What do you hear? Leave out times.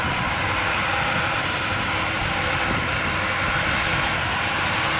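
Fendt 936 tractor's six-cylinder diesel under steady load, pulling a CLAAS Quadrant 5300 large square baler that is picking up and pressing straw; a continuous drone of engine and baler machinery.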